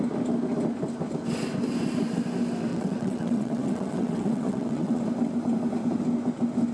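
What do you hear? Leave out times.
British Rail Class 60 diesel locomotive's eight-cylinder Mirrlees engine running with a steady drone as the locomotive draws slowly to a stop with its train of tank wagons.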